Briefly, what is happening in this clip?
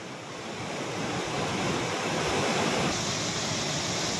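Floodwater rushing in a river in spate.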